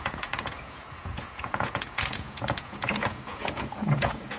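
Handling noise: a run of irregular small clicks and knocks as the camera and hardware are moved about, the sharpest about two seconds in and a duller knock near the end.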